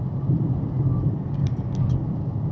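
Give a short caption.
Steady low drone of a truck's engine and tyres heard from inside the cab while cruising at about 60 mph on the highway.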